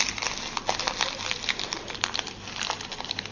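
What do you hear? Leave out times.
Crinkling of a foil chocolate wrapper being untwisted and peeled off by hands in thin plastic gloves, which crinkle too.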